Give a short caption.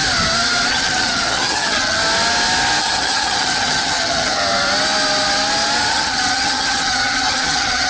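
FPV drone's electric motors and propellers whining steadily, the pitch wavering up and down with the throttle, over a steady hiss of air noise.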